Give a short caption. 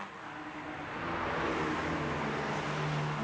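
Several cars driven hard past on a race track, one after another. Their engines rev up and down through the gears and under braking, and the sound changes abruptly several times.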